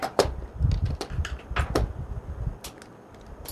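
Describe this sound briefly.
Scattered sharp clicks and taps of hand tools, a screwdriver and a wire cutter, working electrical wire at the terminals of a switch-and-socket board, with dull low thumps of handling in between.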